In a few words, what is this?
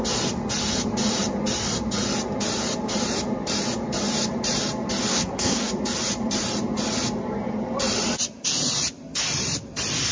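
spray gun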